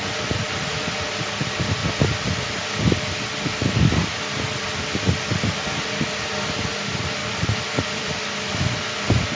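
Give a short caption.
Electric standing fan running with a steady whir and faint hum, with irregular soft low thumps throughout.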